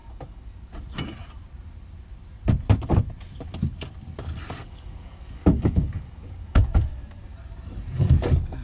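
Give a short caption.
Heavy powered subwoofer box being tilted and shifted against a car's trunk floor.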